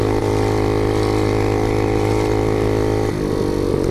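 Mega Moto mini bike's small engine running steadily under the rider at cruising throttle. A little over three seconds in, the engine note changes and shifts pitch as the throttle is moved.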